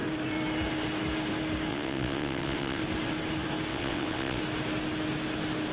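Suzuki GSX-R sport bike's inline-four engine held at steady high revs at about 200 km/h, its note not rising or falling, under heavy wind rush.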